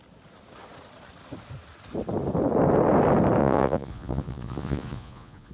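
Wind buffeting the microphone with snow scraping under a snowboard on a groomed piste. The sound swells into a loud rush a little over two seconds in, lasts nearly two seconds, then drops back to an uneven scrape.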